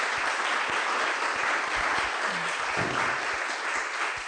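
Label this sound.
applause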